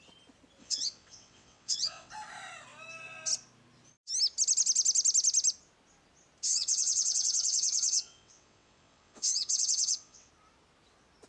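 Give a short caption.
Male olive-backed sunbird singing loudly.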